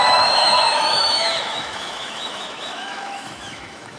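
Arena crowd noise of cheering and applause with several high whistles, fading away over a few seconds.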